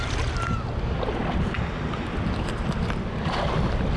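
Wind rumbling on the microphone over shallow sea water lapping and splashing, with scattered small splashes.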